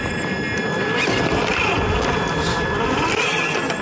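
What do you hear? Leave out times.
Traxxas TRX-4 scale RC crawler creeping over loose rocks: a faint steady whine from its electric motor and gears, with stones clicking and crunching under the tyres.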